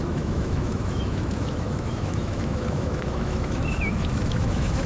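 Steady low rumble of wind and water on an open river, with a few faint ticks and one short high chirp about four seconds in.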